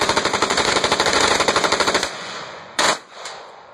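KRISS Vector submachine gun firing fully automatic: one long, very rapid burst lasting a bit over two seconds, then two short bursts about a second apart near the end.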